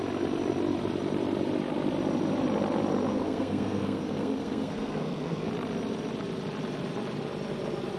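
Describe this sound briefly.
Mil Mi-26 heavy-lift helicopter flying, its eight-bladed main rotor and twin turboshaft engines making a steady deep drone.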